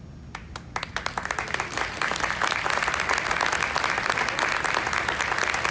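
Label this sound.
applause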